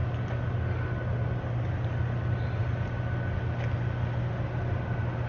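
Steady low hum with an even hiss over it, like a kitchen appliance or fan running.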